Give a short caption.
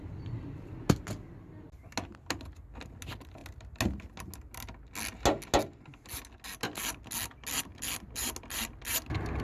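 Socket ratchet clicking in runs of quick, even clicks as nuts on the fuse box terminal studs are turned, with scattered single clicks and knocks between the runs.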